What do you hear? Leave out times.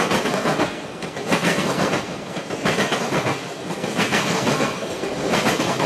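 Triple Crown RoadRailer train rolling past, its trailers' steel wheels clattering on the rails in a steady clickety-clack.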